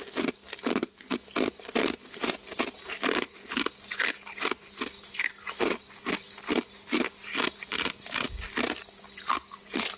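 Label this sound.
ice chewing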